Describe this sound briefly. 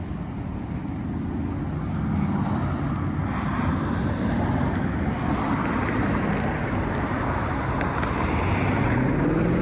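Road traffic passing at an intersection.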